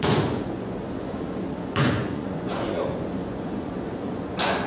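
Rubber ball bounced on a rubber-matted floor in a large hall: three sharp smacks roughly two seconds apart, each with a short echo, and a fainter knock between the second and third.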